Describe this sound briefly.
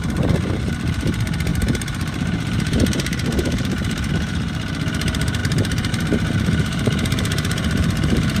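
Single-cylinder diesel engine of a two-wheel walking tractor running under load, a fast uneven chugging as it pulls a loaded trailer through deep mud.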